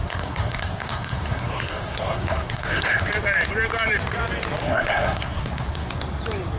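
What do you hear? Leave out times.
Players' voices calling out across an outdoor cricket field.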